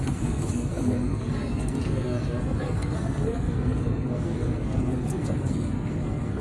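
Steady low rumble of an airliner cabin's background noise during boarding, with indistinct chatter of passengers standing in the aisle.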